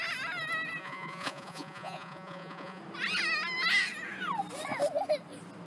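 A toddler's high-pitched, wavering vocal sounds, not words. There are two spells of about a second each, one at the start and one in the middle, and a shorter one near the end.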